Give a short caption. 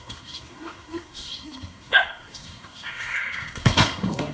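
Toy poodle barking excitedly.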